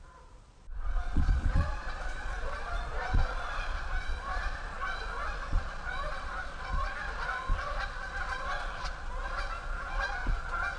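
A flock of Canada geese honking, many short calls overlapping in a continuous chorus that starts abruptly about half a second in. Just before it there is a loud thump, and a few dull low bumps sound under the honking.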